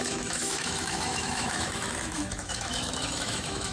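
Small hard wheels of a kick scooter rolling on asphalt, a steady rumble.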